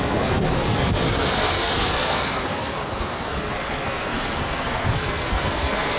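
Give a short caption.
Heavy storm surf.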